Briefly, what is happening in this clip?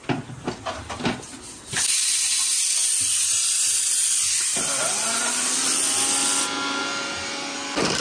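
A few knocks and clicks.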